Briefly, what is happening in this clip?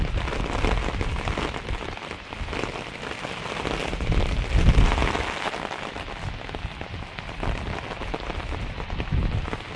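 Steady rain pattering on wet pavement and puddles, a dense hiss of drops.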